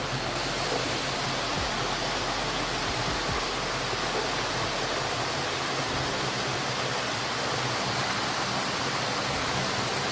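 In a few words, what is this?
water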